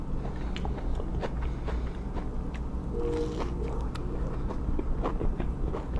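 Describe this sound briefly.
Close-miked chewing and biting of a sandwich on lightly toasted chickpea-flour bread filled with sprouts and tomato: wet mouth clicks and small crunches.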